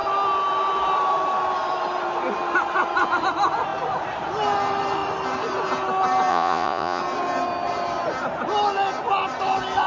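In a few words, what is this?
commentator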